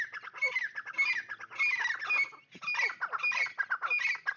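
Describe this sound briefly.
Grey francolins calling.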